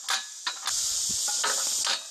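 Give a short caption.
A steady high insect drone with scattered sharp metal clicks.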